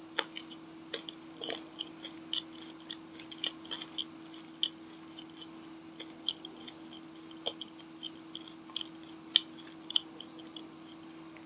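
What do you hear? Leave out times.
Close-up crunchy bite into crispy battered fried gorengan.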